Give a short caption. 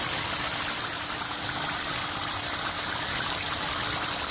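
Flour-dredged chicken deep-frying in hot oil in a skillet.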